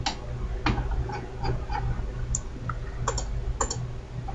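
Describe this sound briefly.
Computer mouse clicks and keyboard keystrokes at an irregular pace.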